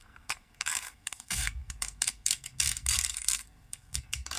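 Protective plastic film being peeled off a radio's display screen, crackling and rustling in irregular bursts that start about half a second in and grow denser and louder after about a second and a half.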